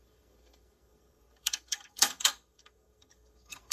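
Sharp mechanical clicks and clunks of a Curtis Mathes HK510 cassette deck's piano-key transport buttons being pressed and latching: a cluster of four about two seconds in, then a few lighter clicks near the end.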